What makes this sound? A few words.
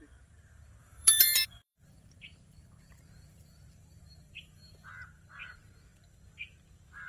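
kitchen sounds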